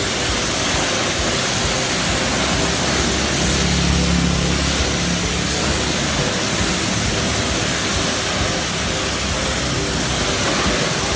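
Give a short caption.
High-pressure washer jet spraying water through a 40-degree fan nozzle onto motorbikes: a steady hiss of the spray striking the bodywork and pavement.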